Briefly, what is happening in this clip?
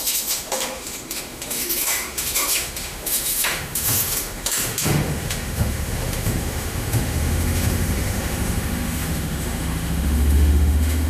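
Metal spatulas clinking and scraping on a large iron griddle as kababs fry in oil with a sizzle.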